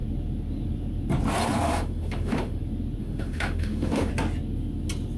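Plastic scale-model parts being handled on a cutting mat: a short scraping rustle about one and a half seconds in, then a few light clicks and taps.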